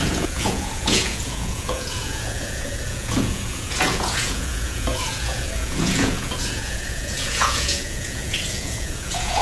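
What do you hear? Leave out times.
Washing up at a kitchen sink.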